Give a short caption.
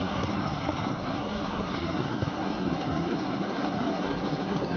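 ChME3 diesel shunting locomotive's six-cylinder engine working under load, pouring black smoke, as it hauls a freight train.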